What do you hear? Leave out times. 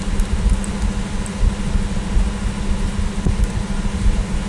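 Steady low rumbling hum.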